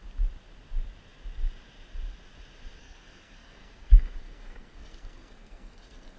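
Footsteps on rock picked up by a body-mounted camera as dull low thumps about every half second, with one heavier thump about three and a half seconds in, over a steady hiss of wind and surf.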